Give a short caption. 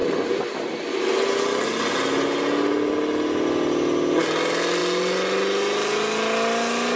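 2001 Corvette Z06's LS6 V8 through a Corsa exhaust, run on a chassis dyno.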